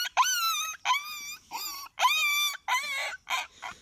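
A boy imitating a dog with his voice: a run of about eight short, high-pitched dog-like whines, each bending up and down in pitch.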